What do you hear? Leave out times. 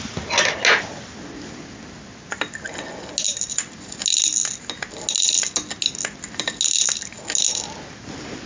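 Small hard calcium carbonate chips tipped into a glass conical flask, clinking and rattling against the glass.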